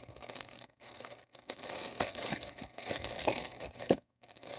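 Metallic foil wrapping being crinkled and pulled at by hand: irregular stop-and-start rustling and crackling, with a few brief gaps.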